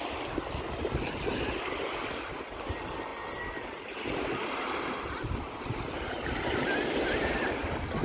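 Small Baltic Sea waves washing up onto a sandy beach and draining back. The steady wash rises and falls every few seconds as each wave comes in.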